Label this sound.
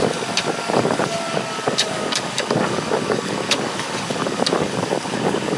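woodworking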